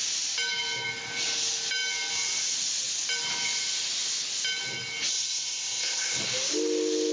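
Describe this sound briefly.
Valley Railroad No. 40, a 2-8-2 steam locomotive, starting away: steam hisses from its open cylinder cocks, draining condensate as it gets under way.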